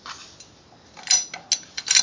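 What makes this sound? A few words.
bolt cutter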